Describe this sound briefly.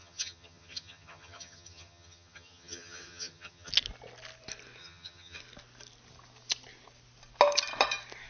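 A person chewing a mouthful of spicy noodles.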